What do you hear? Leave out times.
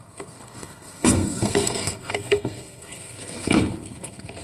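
Irregular clicks and knocks of a Stihl MS 170 chainsaw's plastic housing and handle being handled and worked apart by hand, as the handle's anti-vibration buffers are pried out. A few knocks stand out louder than the rest.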